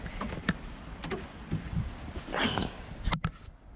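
Scattered knocks, clicks and rustling from someone handling gear on a sailboat's deck, over a low rumble.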